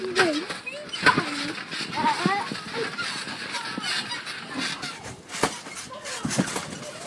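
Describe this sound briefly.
Young children's voices squealing and babbling in short high-pitched calls, with scattered thumps as people bounce on a garden trampoline.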